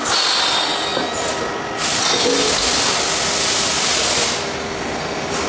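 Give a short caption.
320 kN hydropneumatic press hissing with compressed air: a steady hiss.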